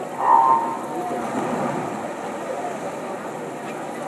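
Swimming-pool hall ambience: a steady, echoing murmur of spectators and water, with a brief tone-like sound about half a second in.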